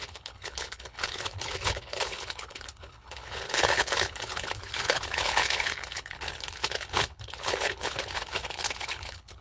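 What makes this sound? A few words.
plastic bag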